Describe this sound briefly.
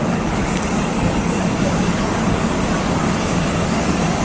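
City street traffic noise.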